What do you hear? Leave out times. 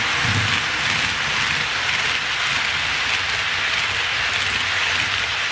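HO scale model freight train running past with its CSX diesel locomotives: a steady rattling hiss of metal wheels on the rails and the running motors, with a few low knocks.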